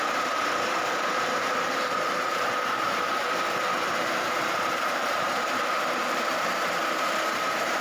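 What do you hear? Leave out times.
Computerised single-needle quilting machine running, its needle head stitching a quilt.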